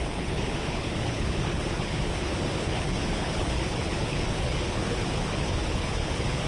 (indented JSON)
{
  "title": "Kintai, Lithuania, under the biggest lithuanian thuja",
  "date": "2022-07-24 17:50:00",
  "description": "Binaural recording: standing under Kintai's thuja - the biggest thuja in Lithuania.",
  "latitude": "55.42",
  "longitude": "21.26",
  "altitude": "4",
  "timezone": "Europe/Vilnius"
}